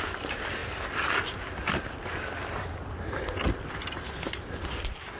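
Footsteps crunching and scuffing on leaf litter and loose rock, uneven steps with a few sharper knocks, over a low steady rumble.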